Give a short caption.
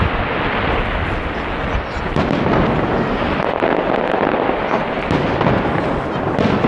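Aerial firework shells bursting: about half a dozen sharp bangs, some in quick pairs, over a continuous din from the display between them.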